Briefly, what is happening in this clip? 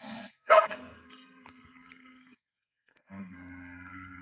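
A dog barking and growling with its teeth bared in a threat display.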